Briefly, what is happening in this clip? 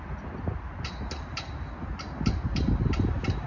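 Golf 7-iron striking a ball off the tee.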